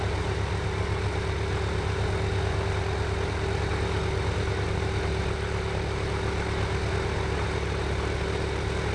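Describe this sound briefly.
Steady low drone of an idling engine that grows slightly louder.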